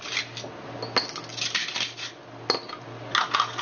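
Ice cubes dropped one after another into a ceramic mug, several separate hard clinks and clatters against the mug and each other.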